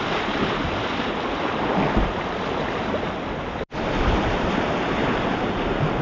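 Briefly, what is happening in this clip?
Rushing whitewater of a river rapid heard from a kayak, a steady churning rush with low thumps of wind buffeting the camera microphone.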